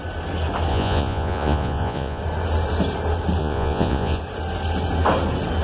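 Two EMD SD40 diesel locomotives passing close by: a steady low engine rumble, with wheels knocking over the rail joints roughly once or twice a second and one sharper knock about five seconds in.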